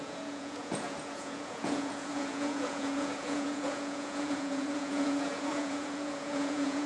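SNCF Z2 electric multiple unit pulling away, its traction equipment giving a steady electric whine over running noise; the whine grows stronger about one and a half seconds in. Two sharp clicks come about a half and one and a half seconds in.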